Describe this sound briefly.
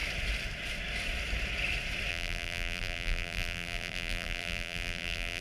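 Dog sled gliding over a packed snow trail behind a running team: a steady hiss of the runners on snow, with a constant low rumble of wind on the microphone.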